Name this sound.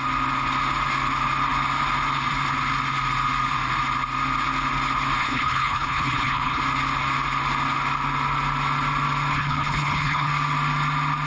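race car engine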